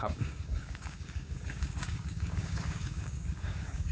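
Footsteps walking through tall grass on a dirt path: soft, irregular rustles and light thuds over a low rumble. A man's voice is heard briefly at the very start.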